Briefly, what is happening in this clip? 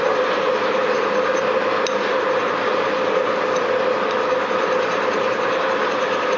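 Electric bench buffer running at a steady speed: a constant whir with a steady hum.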